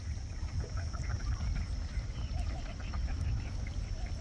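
Wind rumbling on the microphone, with many short bird calls chirping in the background.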